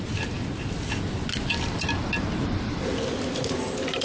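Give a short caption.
Cooked mussel shells clicking and clinking irregularly as they are pried open by hand and dropped against earthenware clay pots.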